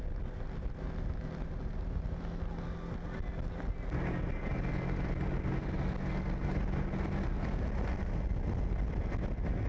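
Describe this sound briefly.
Kawasaki Versys 650 parallel-twin motorcycle engine accelerating.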